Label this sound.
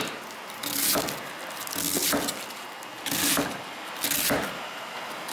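knife chopping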